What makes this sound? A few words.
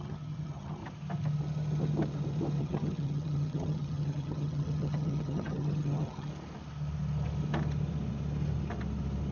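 outboard motor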